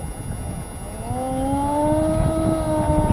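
Twin electric ducted fans of an RC A-10 model spooling up about a second in, then holding a steady whine as the plane taxis. The whine sits over a low rumble.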